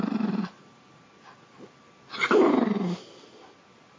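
Pomeranian growling in play while tugging at yarn: a short growl at the start, then a louder, longer one about two and a half seconds in that falls in pitch.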